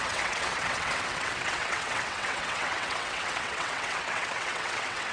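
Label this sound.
applause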